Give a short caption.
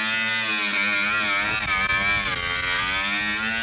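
Cordless power drill running steadily, its motor pitch sagging and recovering under load as it bores holes into the carbon-sandwich laminate for a delamination repair.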